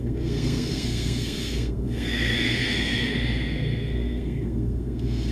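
A woman breathing slowly and audibly at rest: a breath of about a second and a half, then a longer one of about two and a half seconds, over a steady low hum.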